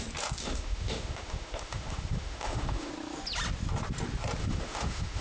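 Knife sawing through the rubber sidewall of an old car tire: irregular scraping, creaking strokes with crackles, and a brief low creak of the rubber about two and a half seconds in.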